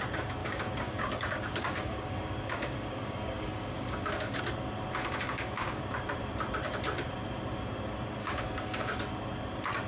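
Keystrokes on a TRS-80 Model 16 keyboard: several short bursts of typing, each a quick run of clicks, with pauses between them.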